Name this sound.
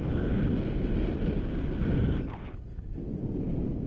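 wind noise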